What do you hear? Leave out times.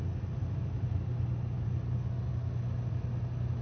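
Steady drone of a Dash 8-300's turboprop engines and propellers heard from inside the cabin, dominated by a strong low propeller hum.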